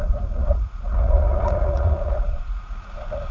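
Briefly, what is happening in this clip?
Dogs giving a few short, sharp barks, over small crackling clicks from a campfire of dry twigs.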